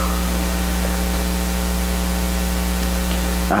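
Steady electrical mains hum, a low buzz with a stack of even overtones holding at one level. A man's voice comes in near the end.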